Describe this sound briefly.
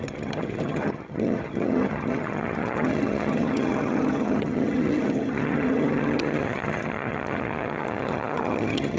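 KTM 250 XC-W two-stroke dirt bike engine, heard from the rider's helmet, revving up and down again and again as the bike is ridden hard along a wooded trail, with occasional knocks.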